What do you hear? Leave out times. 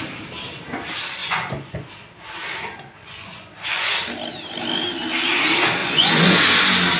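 Repeated short scraping and rubbing strokes as a steel hydraulic bed-lift arm is shifted against the wooden side panel.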